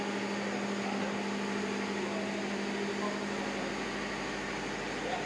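Ship's engine-room machinery running with a steady drone, a strong low hum held at one pitch throughout.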